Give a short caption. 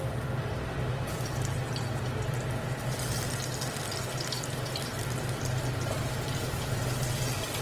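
Sliced garlic and ginger sizzling in hot oil in a stainless steel wok, over a steady low hum.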